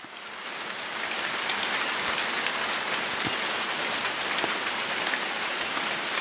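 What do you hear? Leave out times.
Steady rain falling.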